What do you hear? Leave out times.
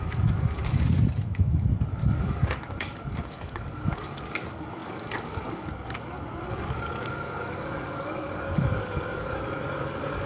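Radio-controlled scale semi truck driving while pulling a loaded lowboy trailer: a steady motor-and-gear whine that slowly grows louder.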